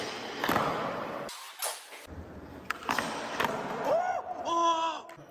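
Skateboard wheels rolling on a concrete floor, with sharp clacks of the board and trucks hitting a metal flat rail and the ground. Near the end a person lets out a drawn-out shout.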